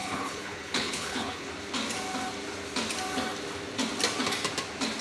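Automatic sachet packing machine for chilli powder running through its packing cycle: a rhythmic mechanical clatter with a sharp click about once a second and a softer click between.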